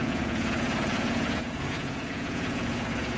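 Small wooden motorboat's engine running steadily with an even hum, under a rushing hiss of wind and spray as the boat pushes through choppy water.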